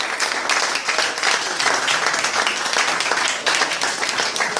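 A small audience applauding, many hand claps running together in a steady stream.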